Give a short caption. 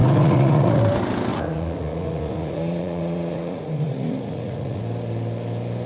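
Pickup truck engine at full throttle pulling a weight sled: its pitch sags under the load.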